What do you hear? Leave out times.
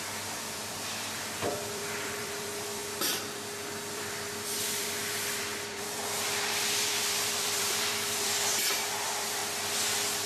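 Brusa e Garboli FIL30 wood threading machine running.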